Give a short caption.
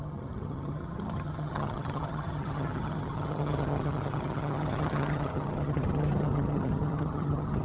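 Motorcycle engine running with road noise as the bike rides slowly along, getting louder and quieter as it speeds up and slows. Other vehicles are heard passing.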